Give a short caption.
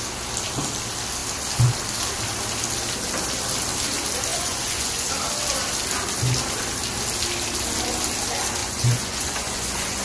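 Heavy rain and wind heard through glass entrance doors.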